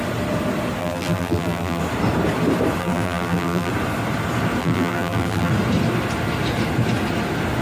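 Inside a moving metro train carriage: a steady low rumble of the train running on the rails, with a few light clicks and rattles.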